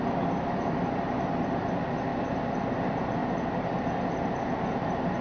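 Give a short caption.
Steady running noise inside a Finnish Dm7 'Lättähattu' diesel railbus travelling at speed.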